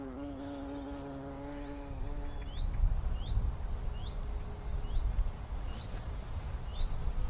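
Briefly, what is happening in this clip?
A flying insect buzzing close by.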